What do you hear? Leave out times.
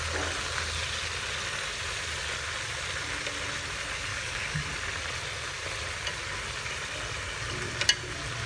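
Chicken pieces sizzling as they sear in a metal pot, the sizzle slowly easing, while they are turned with chopsticks. There are a few sharp clicks and taps throughout.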